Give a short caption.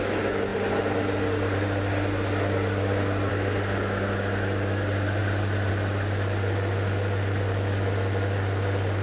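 Steady drone of a jump plane's engines and propellers heard from inside the cabin, a low hum with a constant pitch.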